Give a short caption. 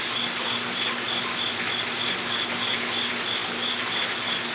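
An insect chirping steadily in a high, rapidly and evenly pulsed tone, over a constant background hiss and a faint low hum.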